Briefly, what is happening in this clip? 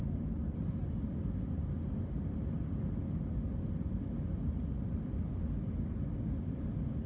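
An airliner's jet engines at takeoff thrust, heard from inside the cabin over the wing, with the low rumble of the takeoff roll. The sound is a loud, steady low roar with a faint steady hum in it.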